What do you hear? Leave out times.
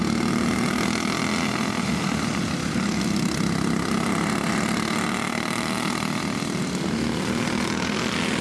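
Racing kart engines buzzing at speed, a steady drone whose pitch rises and falls as the karts accelerate and lift off.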